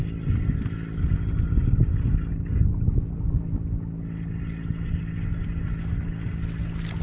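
Boat engine running steadily, with uneven low rumbles over it.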